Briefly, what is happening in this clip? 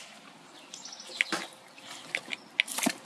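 Boxer dogs snapping and snorting at a spray of water from a hose, with wet splashing and a quick, irregular run of clicks.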